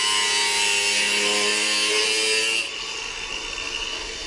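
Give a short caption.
Angle grinder with a thin cutting disc starting up and cutting sheet steel for body-repair patches.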